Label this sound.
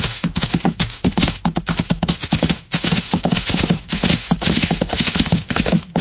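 kitten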